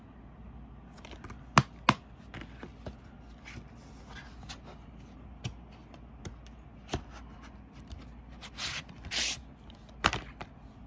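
Plastic DVD cases being handled: two sharp snaps about one and a half seconds in as a case is shut, then scattered clicks and taps, and two short scraping swishes near the end as a case is slid about.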